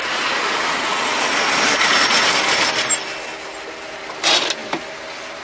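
A car driving past, its engine and tyre noise swelling to a peak about one and a half seconds in and then fading away. Near the end come three short clicks or knocks, the last one the sharpest.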